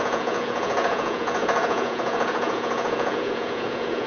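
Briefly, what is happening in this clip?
Milling machine running a gear cutter through a spur gear, a steady hum.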